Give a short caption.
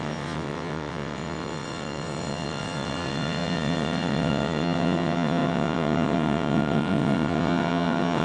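Alstom Citadis low-floor tram running along street rails: a rolling rumble with an electric whine of several tones that shift slightly in pitch and fade away.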